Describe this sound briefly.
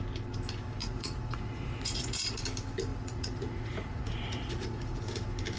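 Small metal clicks and rattles of an Allen key turning M3 screws out of a 3D-printed plastic fan mount, with light knocks as the fan is handled.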